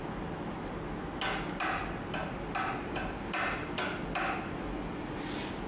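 About seven sharp, irregular knocks and clicks over three seconds, starting about one and a half seconds in, over a steady background hiss. They are a hard plastic LCD tester box and tools being handled and set down on a metal work plate.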